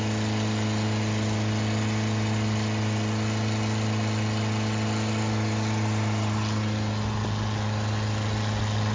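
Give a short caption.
Longtail boat's exposed, open-mounted car-type engine running steadily at cruising speed, a loud constant drone over the hiss of spray and wind.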